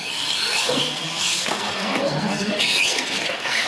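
Radio-controlled solid-axle monster truck's electric motor whining, rising in pitch in three surges as it is throttled up across a concrete floor.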